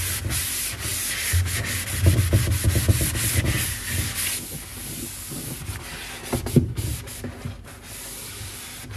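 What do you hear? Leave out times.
A cloth scrubbing and wiping the plastic inside wall of a refrigerator, a steady scratchy rubbing with small bumps.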